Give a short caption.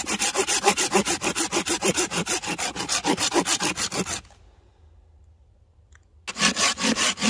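Hand saw cutting through a dead branch for firewood in quick, even strokes.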